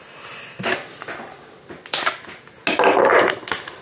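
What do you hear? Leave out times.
A small clear plastic bag holding a trading card, crinkling and being ripped open by hand in a few short tears.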